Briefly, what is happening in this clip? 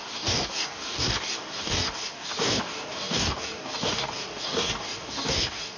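Paper cup forming machine running.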